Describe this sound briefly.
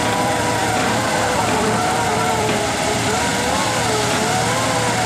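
Off-road 4x4 engine held at high revs, its pitch wavering up and down as the throttle is worked, while its wheels spin in loose dirt.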